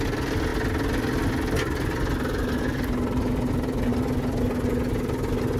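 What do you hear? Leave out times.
Simplex narrow-gauge locomotive's engine running steadily as it moves, heard from inside its open cab, its note shifting a little in pitch.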